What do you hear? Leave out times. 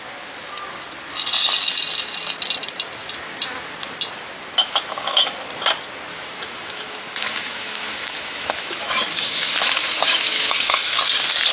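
Oil sizzling in a hot carbon-steel wok as chopped aromatics are stir-fried, with a metal ladle scraping and clinking against the pan.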